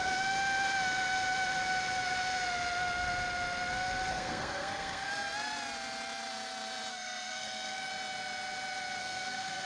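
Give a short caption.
Airblade ZMR150 mini quadcopter's electric motors and propellers whining steadily in flight, heard from its onboard camera.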